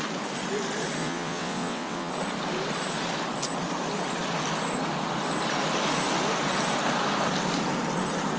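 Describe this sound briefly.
Small lake waves lapping steadily on a sandy beach.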